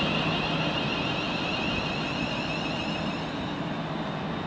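Two coupled Class 350 Desiro electric multiple units running away along the platform, their traction motors giving a steady high whine over a running rumble that both fade as the train recedes.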